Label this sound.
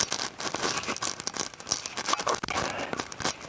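digging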